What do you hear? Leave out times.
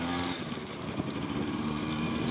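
Motorcycle engine running steadily under way, under heavy wind buffeting on the microphone.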